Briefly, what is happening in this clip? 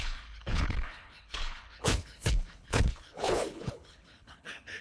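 Hand blows landing on a man's back.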